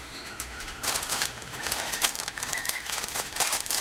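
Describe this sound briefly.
Crinkling plastic packets, a biscuit wrapper among them, with clicks and light knocks on a tiled counter.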